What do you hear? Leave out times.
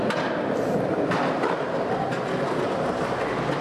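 Skateboard rolling over concrete: a steady rumble of the wheels with several sharp clacks of the board.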